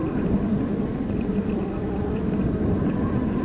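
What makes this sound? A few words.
electric bike motor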